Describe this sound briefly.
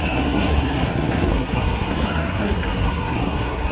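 A 7 train of R188 subway cars running along an elevated steel track past the platform.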